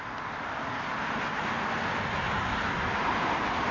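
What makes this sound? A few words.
jet engine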